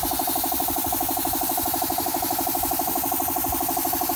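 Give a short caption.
Air compressor running steadily, with a fast even pulse, under the constant hiss of an air spray gun spraying a wood finish.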